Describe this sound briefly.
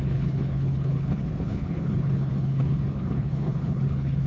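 Helicopter in flight heard from inside the cabin: engine and rotor running steadily as a loud, even low drone.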